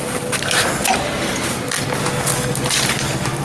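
Footsteps and phone-handling knocks while walking outdoors: scattered, irregular light clicks over a faint steady low hum.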